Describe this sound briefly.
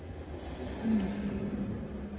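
Low, steady vehicle rumble heard from inside a car.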